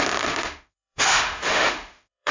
Sound effects > Human sounds and actions
Creaky Floorboards
A recording of squeaky and creaking floorboards. A lengthier recording was edited down into useful fragments and in this sound file they have been placed end-to-end with a short silence between each, facilitating easy editing down to just the bits that are most suitable to you. Recorded using a pair of Sennheiser MKH8040s in XY configuration.
footsteps, creak, floorboards, creaking, floor, squeak